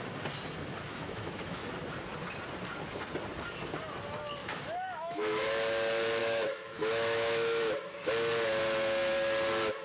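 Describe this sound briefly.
Lehigh Valley Coal Company #126, a small saddle-tank steam locomotive, rolling past with steam hiss and wheel clatter on the rails.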